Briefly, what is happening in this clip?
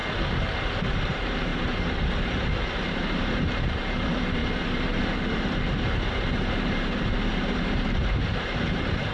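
Diesel engine of a Nissan NT400 Cabstar boom-lift truck running steadily, with irregular low wind rumble on the microphone.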